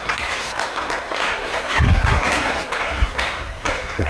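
Audience applauding in a lecture hall, with one heavy thump about halfway through.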